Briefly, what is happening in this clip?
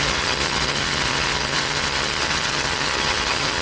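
Steady hiss with electrical mains hum and no other sound: the noise floor of an old videotape recording with no program sound.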